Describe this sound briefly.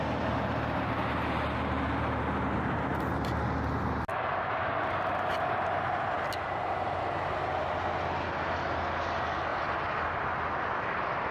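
Interstate traffic: tyre noise and diesel engines of passing tractor-trailers and cars.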